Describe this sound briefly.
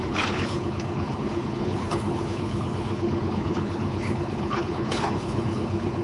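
A steady, low machine drone, with a handful of sharp knocks over it from bricks being set on a wall.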